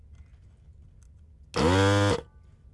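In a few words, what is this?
desoldering gun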